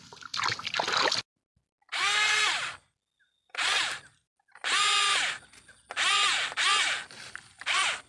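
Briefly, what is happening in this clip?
Electric gear motors of a remote-controlled toy excavator whining in repeated short bursts as it is driven and worked.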